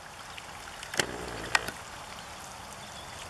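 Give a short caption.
Water trickling steadily over the rim of a concrete birdbath.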